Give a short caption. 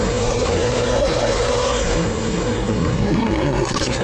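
Flywoo Explorer LR micro quadcopter's motors and propellers whining steadily over wind noise in flight, the pitch shifting with throttle.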